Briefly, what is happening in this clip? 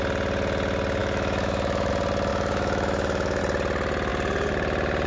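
Kohler diesel engine on a Kerrick pressure washer running steadily at an even speed.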